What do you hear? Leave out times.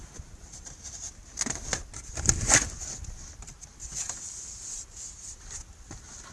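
Handling noise as a car's rubber trunk floor mat is peeled back and the wooden floor board beneath is lifted: rustling and light clicks.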